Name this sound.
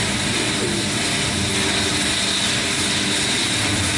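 paper cutter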